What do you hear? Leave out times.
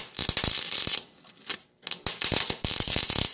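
Wire-feed welder arc crackling as a patch is welded onto a rusty steel mower deck.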